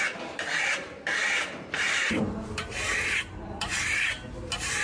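A trowel scraping across a partly dried siloxane coating (Duaflex, a resin with a little silica filler) in about seven short back-and-forth strokes, polishing it smooth into a marmorino-like stucco finish.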